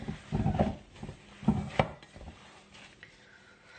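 Gloved hands squeezing and kneading a moist mixture of cake crumbs and melted chocolate in a stainless steel bowl, with a few knocks against the bowl in the first two seconds, then quieter.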